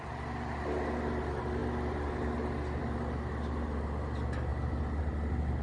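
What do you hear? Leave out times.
Older outdoor air-conditioning condenser unit running.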